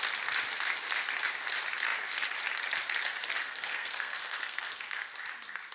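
Audience applauding, a dense patter of many hands clapping that slowly dies away over the last couple of seconds.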